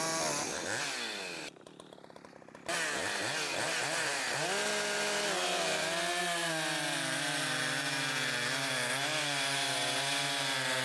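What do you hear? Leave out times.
Two gas chainsaws, one of them a Shindaiwa 600SX, running together while cutting through large log rounds, their engine pitch wavering up and down as the chains bite and load.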